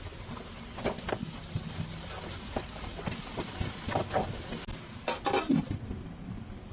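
Stir-frying shredded cabbage and carrots in a stainless steel wok: a spatula tossing and scraping the vegetables against the pan in short knocks over a faint sizzle, with the loudest cluster of knocks about five and a half seconds in.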